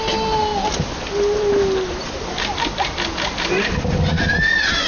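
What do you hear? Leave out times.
Hushed outdoor crowd: faint scattered voices and brief murmurs.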